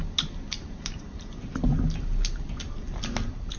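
Close-miked wet chewing and lip smacking of seafood boil, with many short sharp clicks and a couple of brief low hums.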